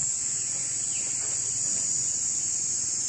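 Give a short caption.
Steady, high-pitched insect chorus buzzing without a break, with faint short falling chirps scattered through it.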